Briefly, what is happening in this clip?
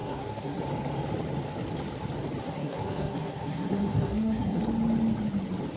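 Water fountain jets splashing into a shallow pool, a steady rushing of falling water, with a low engine hum from passing traffic rising and falling at times.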